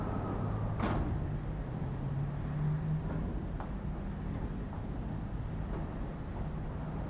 Lihuania, Utena, under the roof
inside local cultural centre, windy day and sounds under the roof